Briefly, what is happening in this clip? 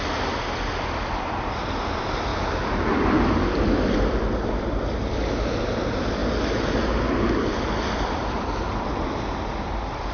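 Wind rushing and buffeting the microphone, an even noisy rush that swells and eases.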